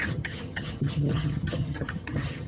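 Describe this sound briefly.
A metal spoon stirring and scraping coarse salt wet with egg white in a stainless steel bowl.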